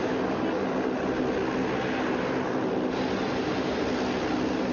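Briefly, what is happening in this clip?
McDonnell Douglas DC-10 airliner's jet engines running as it rolls down the runway and taxis, a steady roar with a high whine. The sound shifts abruptly a few times, and in the later part a lower hum with several steady tones comes in.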